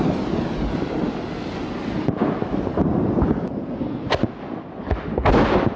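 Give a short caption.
A 200 mm aerial firework shell fired from a mortar tube and bursting, with the audio slowed down.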